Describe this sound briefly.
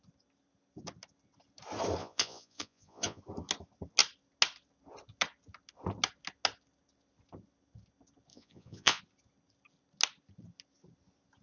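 Plastic LCD bezel of a Dell Inspiron N4010 being pressed back onto the screen lid, its clips snapping into place: a long run of sharp, irregular clicks.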